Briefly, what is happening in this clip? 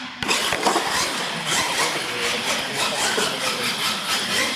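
Electric R/C monster truck motors whining and revving up and down in bursts, with tyres scrubbing on a concrete floor and a few sharp knocks from the truck landing or tumbling.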